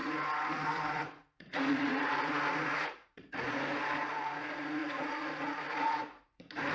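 Hand-held immersion blender running in a bowl, blending a banana and syrup mixture smooth. It is pulsed: the motor stops briefly and starts again three times, at about one and a half, three and a half and six and a half seconds in.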